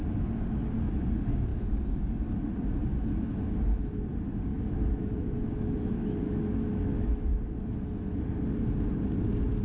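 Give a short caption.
Boeing 737 MAX 8's CFM LEAP-1B turbofan engines running at taxi power, heard from inside the cabin as a steady low rumble with the airliner rolling along the taxiway.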